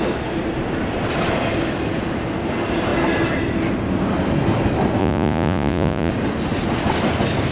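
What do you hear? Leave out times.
Double-stack intermodal container train's well cars rolling past: a loud, steady rumble of steel wheels on rail, with a recurring clickety-clack and a steady hum underneath.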